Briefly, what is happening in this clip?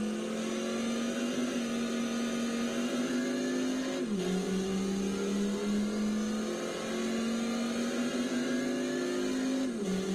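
Ninebot BT2928 engine-sound speaker on an electric kickscooter playing a simulated engine effect.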